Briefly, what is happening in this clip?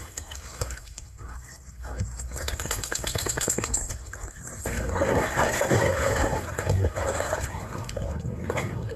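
A dog wading and splashing in a shallow stream, the water sloshing in irregular bursts as it paddles and pulls at a stick, over the steady trickle of the stream.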